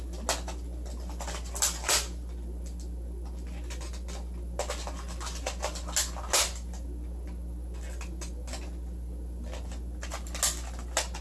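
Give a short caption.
A steady low hum with a scattering of sharp clicks and taps over it.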